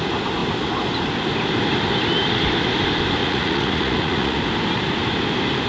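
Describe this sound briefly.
Steady outdoor background rumble and hiss of open bush.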